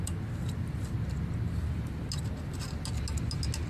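Light metallic clicks and ticks of valve keepers, spring retainer and a clamp-type valve spring compressor being worked onto a valve stem of a 5.7 Hemi cylinder head. The clicks come thickest from about two seconds in, over a steady low rumble.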